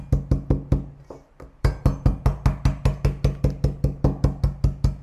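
A cleaver bashing a lemongrass stalk on a wooden cutting board to bruise it: fast, even knocks of about five a second, each with a low thud from the board. About a second in they stop for just under a second, then carry on.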